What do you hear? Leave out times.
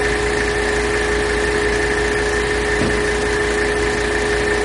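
Mercedes 300TD's five-cylinder diesel engine idling steadily with the AC on max and the electric auxiliary cooling fan running, which gives a steady whine over the engine. The fan has switched on as the system charges, a sign that the AC pressure switch is working.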